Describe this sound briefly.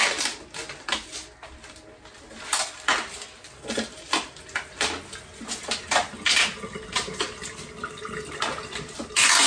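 Household items clicking, knocking and clattering as they are handled and taken apart during kitchen cleaning.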